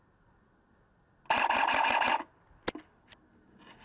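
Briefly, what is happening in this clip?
Airsoft guns firing in bursts: a short burst.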